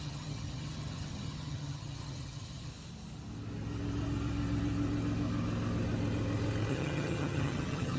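2018 Ford F-350 dually's engine running, its exhaust blowing through a soda can pushed into the tailpipe, cut with wings and punched with BB holes to make the truck sound meaner. The steady note grows louder about three and a half seconds in and then holds.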